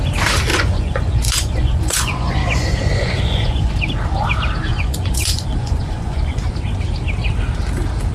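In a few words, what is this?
outdoor ambience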